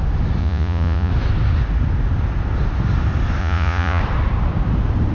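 Wind buffeting the microphone of a camera riding on a moving road bike, a steady heavy rumble. About two and a half to three and a half seconds in, a car passing in the opposite lane adds a swelling tyre rush that fades again.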